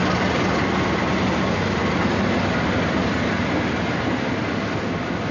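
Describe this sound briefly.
Passenger train rolling past: steel wheels clattering over the rail joints and a steady running rumble.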